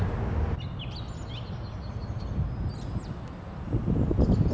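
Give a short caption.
Outdoor pond ambience with small birds giving short high chirps and whistles scattered throughout.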